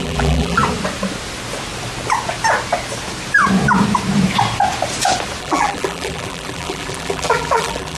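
Young red Labrador retriever puppies whimpering and squeaking, a string of short high cries that mostly fall in pitch, coming thickly from about one and a half seconds in. Low rumbling noise sits under them near the start and again about three and a half seconds in.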